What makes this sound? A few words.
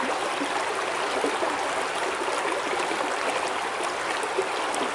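stream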